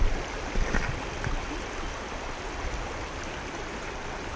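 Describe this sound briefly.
Small rocky stream flowing over a riffle: a steady rush of water, with a few short knocks on top.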